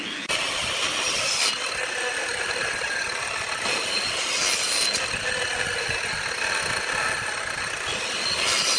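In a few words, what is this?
miter saw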